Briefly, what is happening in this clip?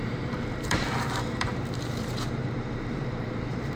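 Steady low hum in the background, with a few light clicks and taps as a spoon and gloved fingers scoop and push soft chocolate ganache on plastic film.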